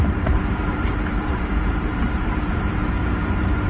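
Steady low rumbling background noise with a faint constant hum, and a faint click or two of typing on a keyboard about half a second in.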